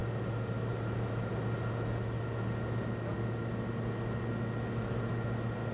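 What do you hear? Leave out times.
Robin DR400 light aircraft's piston engine and propeller droning steadily at climb power, heard from inside the cockpit. The pitch and level hold even throughout.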